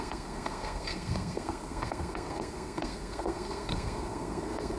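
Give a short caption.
Titanium Bacchetta recumbent bicycle rolling off slowly, with scattered irregular clicks and knocks from the bike over a light, steady wind noise.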